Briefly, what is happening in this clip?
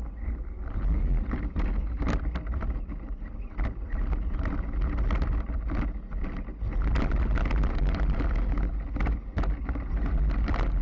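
Onboard sound of a radio-controlled truck driving over rough ground: motor and drivetrain running under a heavy low rumble, with frequent sharp knocks and rattles from the chassis taking bumps.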